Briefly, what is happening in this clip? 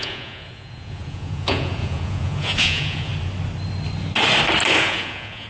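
Sharp metal taps on a small eyeglass screwdriver as it is driven in behind the C-clip in a Ford 6.0L diesel fuel injector's top bore, to pop the clip out.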